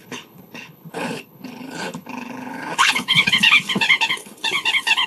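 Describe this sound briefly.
A puppy growling in play, in short rough bursts.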